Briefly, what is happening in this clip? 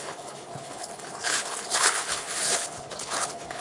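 Baking paper rustling and crinkling as it is handled to roll puff pastry around a filling in a metal baking tray.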